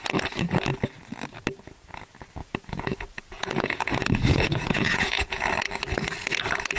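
Handling noise and wind on a shotgun-mounted microphone as the gun is swung up toward the sky: rapid, irregular knocks, scrapes and rustling, thickest and loudest about three and a half to five and a half seconds in.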